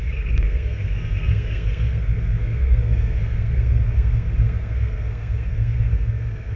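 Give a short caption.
Mk3 Toyota Supra's 1JZ-GTE VVT-i turbocharged inline-six pulls away from a standstill with a sudden jump to a loud, deep exhaust rumble.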